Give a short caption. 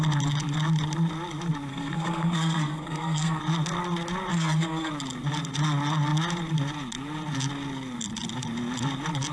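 A motor running steadily, its pitch wavering up and down.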